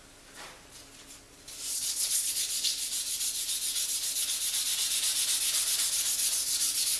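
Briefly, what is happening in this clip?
Green abrasive scouring pad scrubbed rapidly back and forth along an etched Damascus and wootz steel knife blade.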